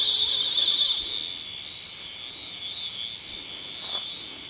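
Dusk insect chorus: a steady, high-pitched buzzing trill, loudest for about the first second and then dropping back.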